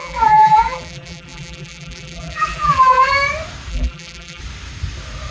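A tabby-and-white domestic cat meowing: two drawn-out meows about two seconds apart, each dipping and then rising in pitch, and a short faint one near the end.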